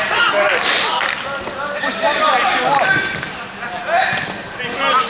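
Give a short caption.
Indistinct shouts of players calling out during a five-a-side football game, with several sharp thuds of the football.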